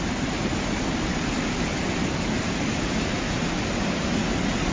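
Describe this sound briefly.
Fast floodwater rushing steadily across a submerged road, an even, unbroken rush of water.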